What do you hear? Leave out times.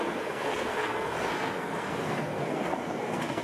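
Freightliner Class 70 diesel locomotive approaching and passing with an intermodal container train.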